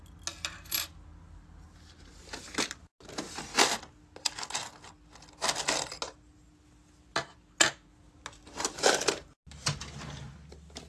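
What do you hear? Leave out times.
Small metal and plastic keychain pieces clinking, rattling and clicking as they are picked out of a tray and set down on a desk: a string of separate sharp knocks and jingles, broken by five brief silent dropouts.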